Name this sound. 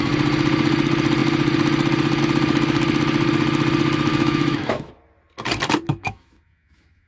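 sewing machine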